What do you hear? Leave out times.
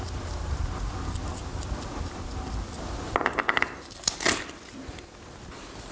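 A blue nitrile glove is peeled off a hand.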